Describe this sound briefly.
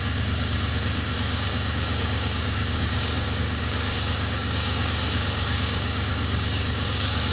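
Gravity-feed airbrush hissing steadily with air, over the low hum of an air compressor running.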